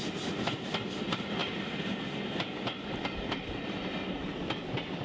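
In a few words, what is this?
steam locomotive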